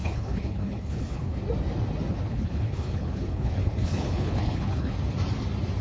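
Double-stack intermodal well cars of a freight train rolling past close by: a steady, loud rumble of steel wheels on rail, with a few brief higher hisses over it.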